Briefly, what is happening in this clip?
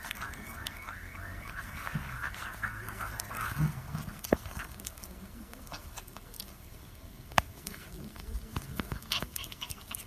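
A tabby cat chewing and tearing at a pigeon carcass, making wet crunching clicks as it bites through flesh, feathers and bone.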